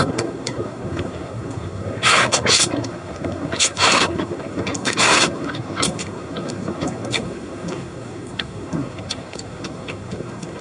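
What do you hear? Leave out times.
Eating noodle soup: wooden chopsticks and a wooden ladle clicking and scraping against ceramic bowls, with the chewing and slurping of thin wheat noodles in irregular short bursts.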